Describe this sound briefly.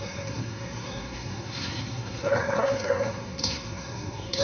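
Spatula stirring and scraping sautéed pechay in a wok, with scattered scrapes and knocks against the pan and sizzling underneath.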